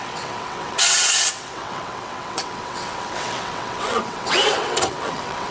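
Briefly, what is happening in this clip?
Autoloader of a Citizen Miyano GN3200W CNC lathe at work, its pneumatics giving short sharp hisses of air.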